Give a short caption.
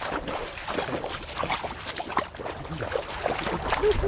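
Feet wading and splashing through shallow, muddy floodwater in a rice field.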